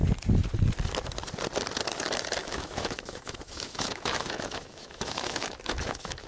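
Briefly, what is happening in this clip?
Folded sheets of paper being unfolded and handled, crinkling and rustling almost continuously.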